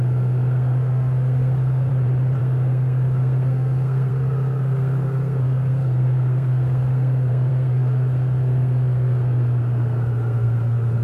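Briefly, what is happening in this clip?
Motorcycle engine running at a steady, unchanging pitch: a constant low drone with faint higher overtones.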